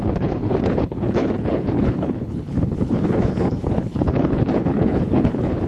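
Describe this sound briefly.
Wind blowing across the microphone: a steady low rumble that rises and falls with the gusts.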